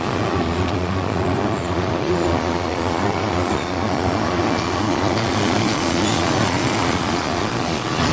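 Heil Half Pack Odyssey front-loader garbage truck running at a distance: a steady diesel engine hum with held tones over it. A car passes on the street near the end.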